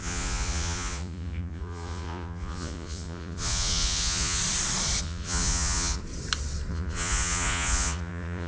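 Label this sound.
spray can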